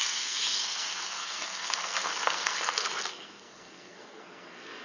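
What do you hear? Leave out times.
A cup clinks on its saucer.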